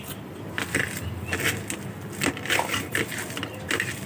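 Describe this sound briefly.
Close-up eating sounds.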